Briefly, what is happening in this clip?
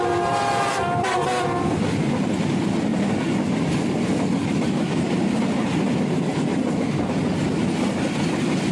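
An oncoming diesel locomotive's horn sounds as it passes close by.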